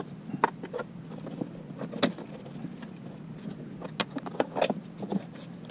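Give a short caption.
Irregular small clicks, taps and rustles of hands handling plastic wiring connectors and loose wires behind a van's instrument panel.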